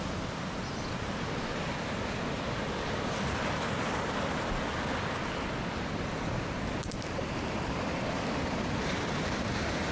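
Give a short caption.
Ocean surf breaking and washing onto a beach, a steady rush that swells with each wave.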